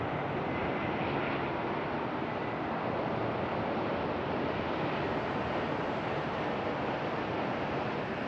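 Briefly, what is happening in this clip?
Airbus A380-841's four Rolls-Royce Trent 970 turbofans on landing: steady jet engine noise through approach, touchdown and rollout.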